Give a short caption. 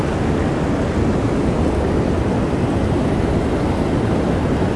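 Steady rush of a mountain stream's flowing water, an even noise with no breaks.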